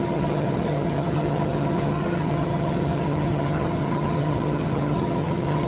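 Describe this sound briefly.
Interior of a 1994 TMC RTS transit bus running at steady speed: its Detroit Diesel Series 50 engine and drivetrain make an even drone with a steady high whine over road noise. There are a couple of faint clicks or rattles.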